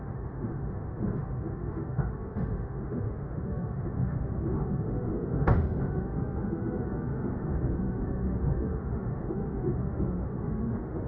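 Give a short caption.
Inside a Shonan-Shinjuku Line commuter train pulling out of the station.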